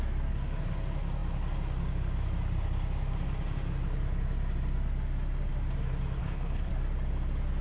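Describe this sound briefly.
Semi truck's diesel engine running steadily at low speed, heard from inside the cab while the rig is manoeuvred slowly.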